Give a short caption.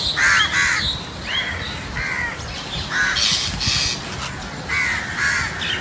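Birds calling outdoors.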